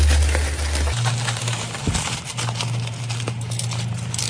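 Plastic bubble wrap crinkling and rustling as wrapped packages are handled and moved about, with small scattered crackles over a low steady hum.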